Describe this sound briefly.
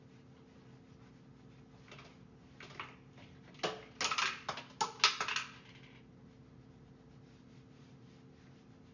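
Handling noise while cleaning out a kitchen cabinet.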